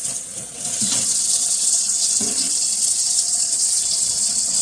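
Kitchen faucet running into a stainless steel sink in a steady stream, its sound briefly changed at the start while fingers are rinsed under the water.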